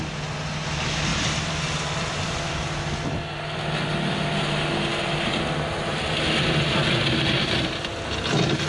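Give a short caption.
Caterpillar skid steer loader's diesel engine running steadily as it hauls a bucket of stone, with its reversing alarm beeping in two short runs.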